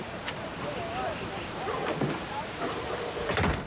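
A door banging shut about three and a half seconds in, the loudest sound, over faint background voices.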